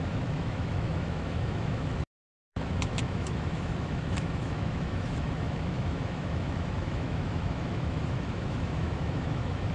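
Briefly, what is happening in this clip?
Steady low rumble with a hiss above it and a few faint clicks.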